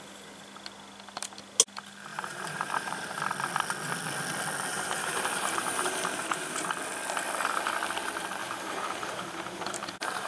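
OO gauge model train, a GWR pannier tank locomotive hauling a coach and goods wagons, running along the track with a dense rattling clatter of small wheels over rail joints and pointwork. A single sharp click comes about two seconds in, and the clatter grows louder after it.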